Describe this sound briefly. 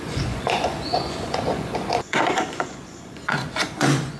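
Clicks, knocks and rustling of hands handling an illy capsule coffee machine, its hinged lid, a glass and a carton.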